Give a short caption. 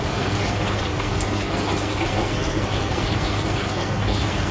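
Water trickling steadily.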